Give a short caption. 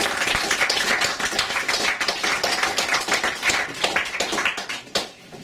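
Audience applauding.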